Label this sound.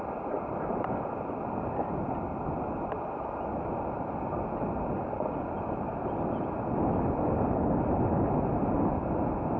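wind noise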